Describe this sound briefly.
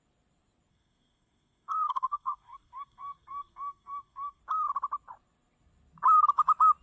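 Zebra dove (perkutut) cooing: a dozen or so short phrases of quick, staccato, repeated notes, each phrase broken off by a short silent gap. A low rumble sits under a few of the phrases.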